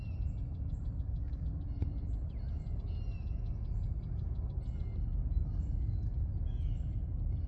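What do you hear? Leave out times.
Small birds chirping in short, scattered calls.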